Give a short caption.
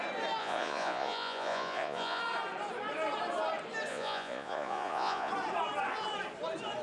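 Many people's voices talking and calling over one another, a steady babble with no single voice standing out.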